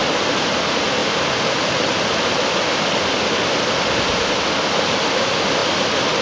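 Creek water pouring over a low rock ledge into a pool: a steady, even rush.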